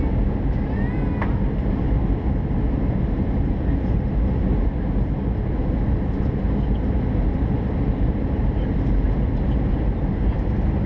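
Steady roar of airliner cabin noise inside an Airbus A319 beside the wing-mounted jet engine: engine and airflow noise during the landing approach, strongest in the low end and unchanging throughout.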